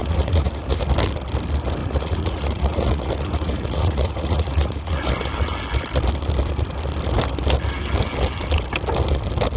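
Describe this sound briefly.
Steady low rumble of a moving vehicle, wind buffeting the microphone and tyres running over rough ground, with a dense crackle from the surface of a dirt track.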